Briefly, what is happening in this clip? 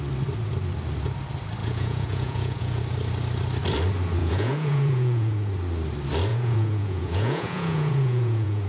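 Dodge Viper RT/10's 8.0-litre V10 revved repeatedly through its side-exit exhaust.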